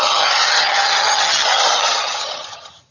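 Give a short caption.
Cuisinart electric knife's motor running as its serrated blade saws through a tomato.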